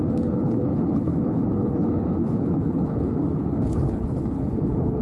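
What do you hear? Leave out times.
Steady cabin roar of an Airbus A320neo with Pratt & Whitney PW1100G geared turbofans, touching down and rolling out on the runway with its spoilers raised, heard from a window seat over the wing.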